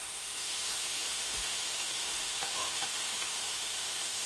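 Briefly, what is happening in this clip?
Slabs of raw hanwoo beef sizzling loudly as they are laid on a hot flat griddle.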